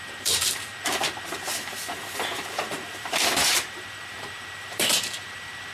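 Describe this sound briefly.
Brown paper bag rustling and crinkling in bursts as a hand rummages through it for items.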